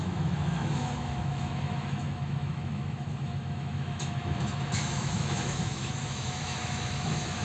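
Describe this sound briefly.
MAN Lion's City NL283 city bus driving, heard from inside the passenger cabin: the diesel engine's drone and road noise.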